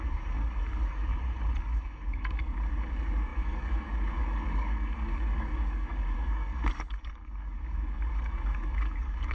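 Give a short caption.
Steady wind rush and road rumble on a moving camera's microphone, with a faint steady hum underneath and a few sharp knocks from bumps.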